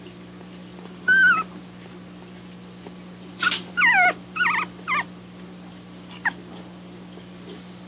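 Young dachshund puppies whimpering in high, wavering squeaks: one cry about one and a half seconds in, a quick run of several cries a couple of seconds later, and a short squeak near the end.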